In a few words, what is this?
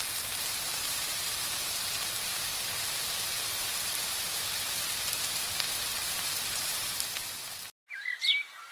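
frying food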